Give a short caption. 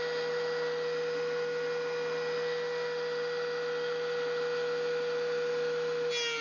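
Benchtop thickness planer running with a steady motor hum.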